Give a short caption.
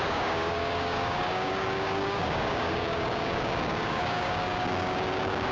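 Single-seater race car's engine running hard at speed, picked up by an onboard camera, with heavy wind and road noise.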